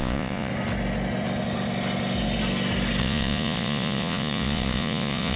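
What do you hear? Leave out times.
Engine of a Toro Proline 36-inch walk-behind mower running steadily at a constant speed.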